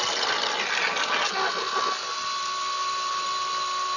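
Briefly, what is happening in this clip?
A small 12-volt electric oil-change pump, run off a vehicle battery, drawing used engine oil out of a drain pan through a hose with a steady whine.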